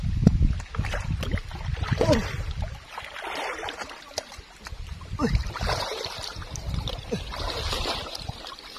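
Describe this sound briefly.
Water sloshing and gurgling as a person wades into lake water.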